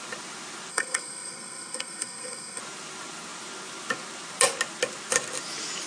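Scattered small, sharp metallic clicks of a lock-picking hook working the pin tumblers of a Lockwood ASSA ABLOY lock under light tension, the loudest click about four seconds in. The clicks are the pins being lifted and setting at the shear line, the feedback the picker reads pin by pin.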